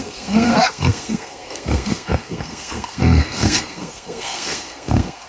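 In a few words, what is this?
pig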